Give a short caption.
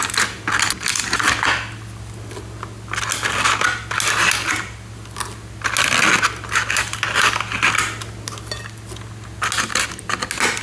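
Small plastic spatula scraping pressed glitter eyeshadow out of the wells of a plastic toy makeup palette.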